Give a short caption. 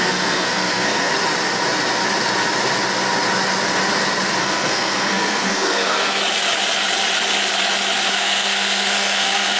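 Countertop electric blender running steadily, puréeing raw pizza sauce.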